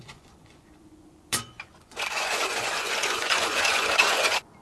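A click, then water running for about two and a half seconds before it cuts off suddenly.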